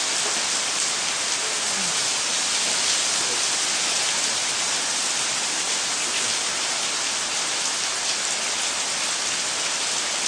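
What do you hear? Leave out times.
Steady hiss of falling water from the Schleier waterfall, like rain pattering.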